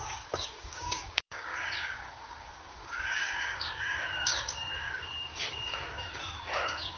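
Birds chirping and calling, with short sweeping calls and a thin steady high note from about halfway through, over a faint low background rumble.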